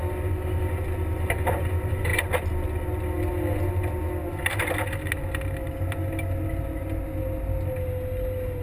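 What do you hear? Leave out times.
Kramer 380 compact wheel loader's diesel engine running under load as it pushes snow with its V-plow, the engine pitch rising and falling with the throttle.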